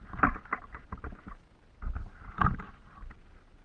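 A quick run of light clicks and knocks, then a louder knock with a brief scrape about two and a half seconds in: handling knocks around a glass reptile enclosure.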